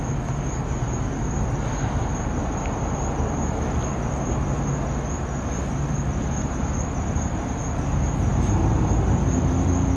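Steady outdoor background noise: a continuous high-pitched whine over a low rumble, growing slightly louder near the end.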